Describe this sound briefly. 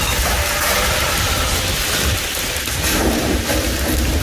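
Steady rain.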